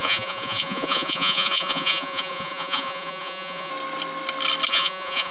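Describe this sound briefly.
Kitchen knife slicing a cucumber on a plate, sped up so the cuts come as quick, sharp, irregular clicks, over a faint steady hum.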